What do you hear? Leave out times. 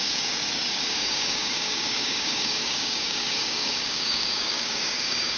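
Aérospatiale Gazelle helicopter's Turbomeca turboshaft engine running steadily on the ground, a jet-like rush with a high whine.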